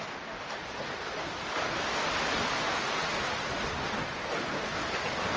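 Baltic Sea waves washing among the concrete tetrapods of a breakwater, the wash swelling about two seconds in and easing near the end, with wind rumbling on the microphone.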